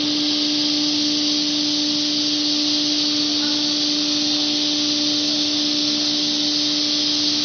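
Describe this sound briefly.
Holztek CNC nesting router's spindle routing a board panel: a steady, even tone with a strong hiss over it, holding constant throughout.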